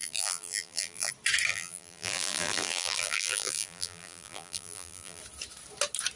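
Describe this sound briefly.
A metal spoon stirring crushed roasted peanuts and sugar in a ceramic bowl, making irregular clicks and scrapes.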